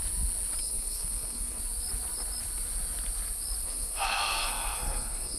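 Steady high-pitched insect chorus in trees, with a few short, high chirps and a low rumble underneath. A brief swell of rushing noise comes about three and a half seconds in.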